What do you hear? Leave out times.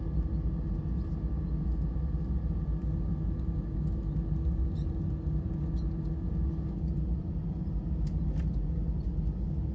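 Airbus A320 cabin noise heard from a window seat: a steady low rumble of the engines and airflow with a constant hum.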